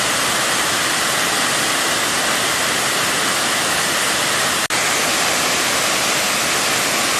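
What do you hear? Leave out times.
Waterfall: water cascading down a rock face, a steady, unbroken rushing noise.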